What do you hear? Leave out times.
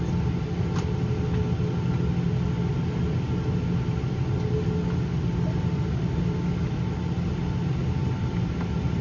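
Cabin noise of a Boeing 777-200ER taxiing, heard from a window seat over the wing: a steady low rumble from its Rolls-Royce Trent engines at low power and the wheels rolling on the taxiway, with a few faint steady whining tones above it.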